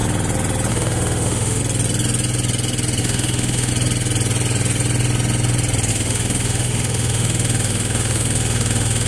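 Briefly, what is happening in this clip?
Small boat engine running steadily at a low, even speed.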